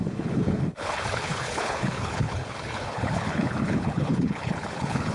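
Wind buffeting the microphone over water rushing and splashing along the hull of a Hobie sailboat under sail, with a brief dropout about a second in.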